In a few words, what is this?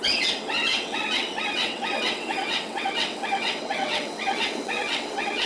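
pygmy marmoset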